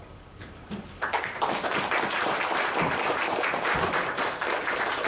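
Audience applauding, starting about half a second in: many hands clapping together.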